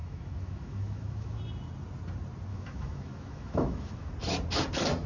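Tools being handled and set down: quiet at first, a short scrape nearly four seconds in, then four loud rasping clatters in quick succession near the end.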